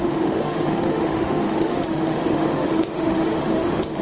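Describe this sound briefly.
Laser tattoo-removal handpiece firing rapid pulses onto the skin, a dense, steady crackle of snaps over the laser unit's constant hum.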